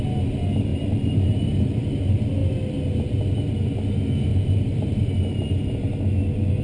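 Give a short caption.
Steady rush of airflow over an ASK-21 glider in flight, heard inside the cockpit as a low even rumble, with a faint thin high tone running above it.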